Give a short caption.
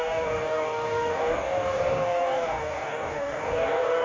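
Chimera 7 long-range quadcopter's motors and propellers whining steadily.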